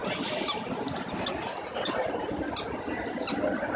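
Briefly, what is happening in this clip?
Busy shopping-mall ambience: a steady hubbub of crowd noise.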